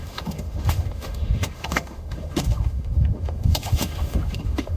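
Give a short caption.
Wind buffeting the microphone and choppy sea water slapping against a kayak hull, with scattered short clicks and knocks.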